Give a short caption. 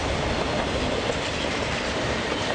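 Freight train of autorack cars rolling past close by: a steady loud rumble and clatter of steel wheels on the rails, with a thin wheel squeal now and then.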